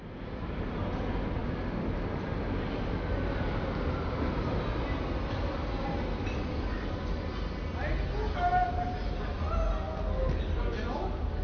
Alexanderplatz - Subway
U-Bahnhof Berlin Alexanderplatz. Aporee Workshop CTM.
Berlin, Germany